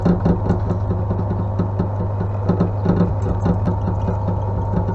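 Bench pillar drill running, its bit boring a 4 mm hole through a small steel pin: a steady low motor hum with a soft regular pulse two or three times a second and faint scratchy cutting ticks.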